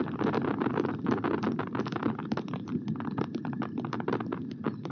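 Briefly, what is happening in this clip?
Rain falling on and around an outdoor nest-cam microphone: dense, irregular taps of drops over a low rumbling hiss.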